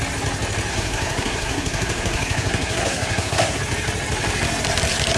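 Engine powering a sawmill's circular saw, running steadily with a low, even pulse, and a few brief faint higher tones over it.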